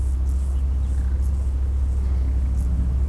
Berlin Wall of Sound, tractor at Rudow border 080909